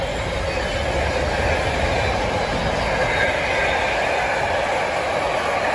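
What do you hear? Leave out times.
Freight train of car-carrier wagons and container flats rolling across a concrete railway bridge: a steady rumble of wheels on rail, with thin high wheel-squeal tones running through it.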